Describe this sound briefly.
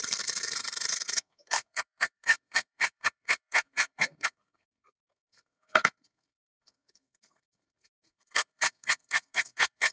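Small file sharpening the cutting edges of an old auger bit.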